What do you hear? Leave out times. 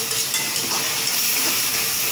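Chopped vegetables sizzling in hot oil in a kadai, with a spoon stirring and scraping through them.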